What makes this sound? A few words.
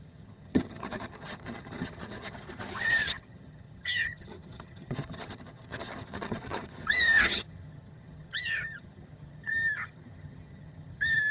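kitten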